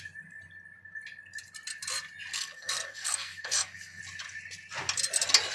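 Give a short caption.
Socket ratchet clicking as a nut is cranked down on a battery hold-down bolt, with light metal-on-metal clinks from the steel bar.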